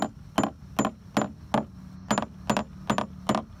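A hammer tapping repeatedly on a 1985 Grady-White's fiberglass transom, about three sharp taps a second with a quick bounce. The taps sound solid, the sign of sound core with no voids or rot at this spot.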